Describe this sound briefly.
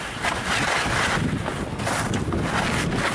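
Wind rushing over the microphone of a skier's helmet or chest camera during a fast descent, with skis hissing and scraping over packed snow.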